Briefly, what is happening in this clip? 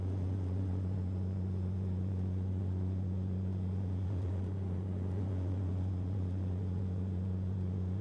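Cabin drone of a Bombardier Dash 8 Q400 in flight, from its PW150A turboprops and six-bladed propellers, heard from a window seat beside the propeller. It is a loud, steady low hum.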